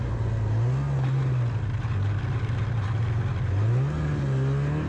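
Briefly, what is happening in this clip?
Snowmobile's two-stroke engine under throttle while riding, its pitch climbing and falling again and again as the throttle is opened and eased off.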